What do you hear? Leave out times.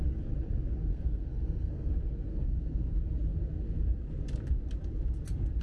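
Steady low rumble in the cabin of an Airbus A320-family airliner rolling out along the runway after landing and slowing toward the taxiway, with a few light clicks.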